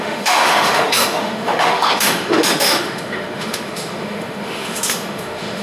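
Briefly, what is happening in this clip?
Metal clinking and clanking of cable-machine gym equipment.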